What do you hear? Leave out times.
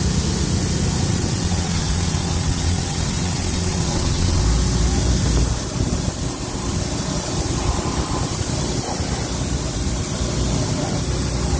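High-pressure water jets from a four-nozzle undercarriage washer bar hitting the underside of a car, a steady hiss of spray. The APW 3500 PRO's 223 cc petrol engine runs steadily beneath it.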